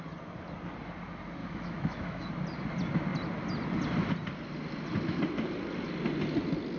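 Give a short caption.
Narrow-gauge diesel railcar approaching and passing.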